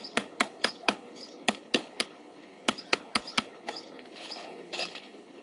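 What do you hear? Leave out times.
A spoon knocking against a plastic tub of chicken feed.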